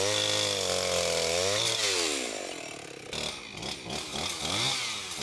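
Chainsaw cutting through a fallen willow trunk, its engine pitch dipping and rising as the chain loads up in the wood. Partway through it runs lower and uneven with quick short revs, then picks up again near the end.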